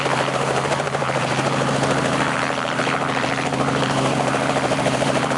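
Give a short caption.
Light helicopter flying low and coming in to land: the main rotor beats rapidly and evenly over a steady engine hum.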